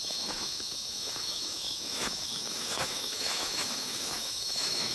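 A steady chorus of insects buzzing high and continuously, with a few soft footsteps on the ground.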